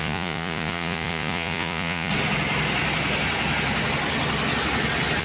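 Bus engine and road noise heard from inside the cabin: a steady hum that stays even throughout.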